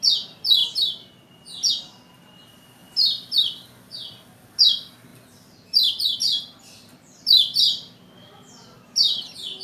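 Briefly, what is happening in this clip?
Pleci Lombok white-eye singing in short, rapid chirping phrases.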